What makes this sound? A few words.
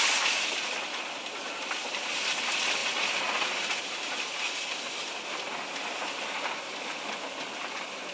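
car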